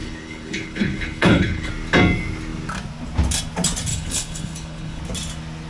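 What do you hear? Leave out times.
Stainless coolant pipes and silicone hose joiners being handled and pushed onto the engine.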